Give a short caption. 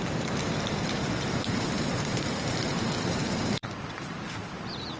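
Bacon and an egg sizzling in a frying pan on a gas camping stove.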